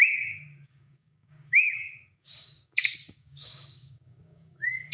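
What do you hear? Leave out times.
Bar-winged prinia (ciblek) singing.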